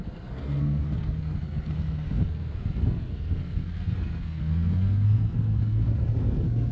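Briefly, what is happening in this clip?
Four-wheel-drive vehicle's engine pulling steadily over a sandy dirt track, with tyre and body rumble and wind buffeting the microphone.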